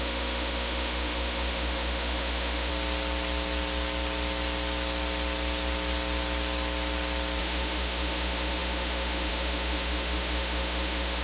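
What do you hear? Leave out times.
Steady electrical hum and hiss, a low mains-type hum with a few fixed higher tones over an even hiss, unchanging throughout.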